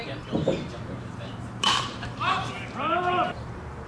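A baseball pitch popping sharply into the catcher's mitt about two seconds in, followed at once by a drawn-out shouted call.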